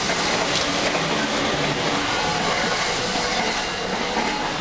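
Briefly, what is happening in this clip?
Yamanote Line electric commuter train running on the track, a steady rumble of wheels on rail with a strong steady hum.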